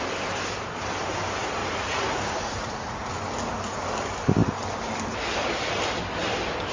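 Pressurized detail keg's spray gun misting rinseless wash solution onto a car's glass and paint: a steady, fairly quiet spray hiss. A short low thump about four and a half seconds in.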